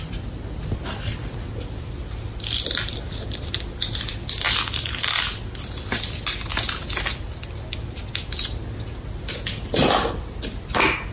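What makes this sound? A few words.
sprinkles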